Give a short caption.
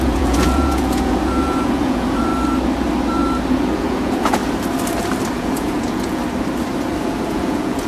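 Wheeled forestry harvester running under load as its head handles a log, its diesel engine and hydraulics giving a steady rumble.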